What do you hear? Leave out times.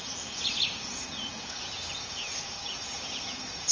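Small birds chirping outdoors.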